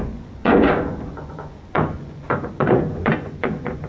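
Irregular handling knocks and clicks, about seven in all, as a copper pipe with its brass union and olive is moved about and fitted onto a metal pressure cooker lid.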